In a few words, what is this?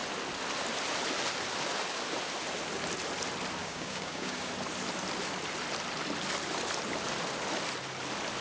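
waves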